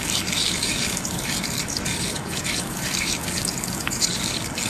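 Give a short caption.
Plastic lab wash bottle squirting water to rinse a dissected crayfish: a run of small splashes and drips.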